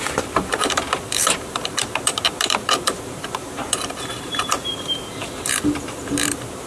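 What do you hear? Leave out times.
Hand socket ratchet clicking in short runs, with metal tools clinking, as a fitting on the intake is tightened by hand.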